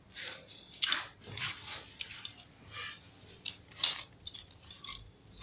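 Packaging and the folded tripod-selfie stick being handled: irregular rustling and crinkling, with one sharp click a little after three and a half seconds in.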